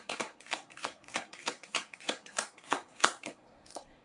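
A deck of tarot cards being shuffled in the hands, a quick even run of soft card slaps, about five a second, that stops shortly before the end.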